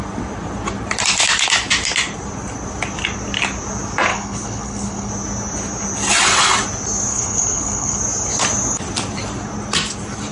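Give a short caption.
Small toiletry items handled and set down on a desk.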